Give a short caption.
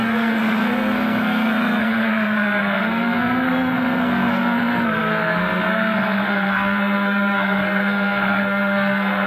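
FPV quadcopter's brushless motors and propellers whining, the pitch stepping up and down as the throttle changes.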